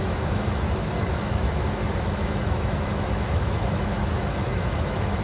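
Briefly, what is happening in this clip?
Steady flight-deck noise of a Gulfstream G550 in flight: a constant low rumble with an even hiss above it.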